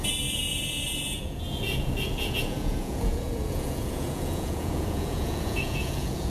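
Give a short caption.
Steady road and engine rumble heard inside a car driving through city traffic, with car horns honking several times.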